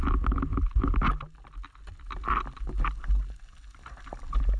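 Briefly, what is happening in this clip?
Underwater sound picked up by a diver's camera: a continuous low, muffled water rumble with many irregular clicks and crackles as the diver and gear move over the reef.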